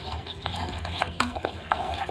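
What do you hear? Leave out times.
A spoon stirring and scraping in a small non-stick electric cooking pot of egg and vegetables in a little water, with scattered clinks and knocks against the pot, a few of them sharper.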